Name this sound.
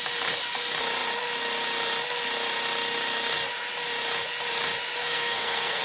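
rotary tool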